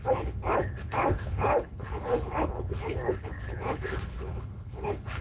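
Four-day-old Labrador puppies squeaking and whimpering while they nurse and jostle one another for the mother's teats. Many short, overlapping cries come thickest in the first half.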